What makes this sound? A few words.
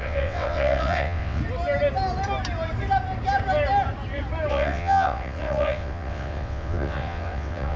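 voices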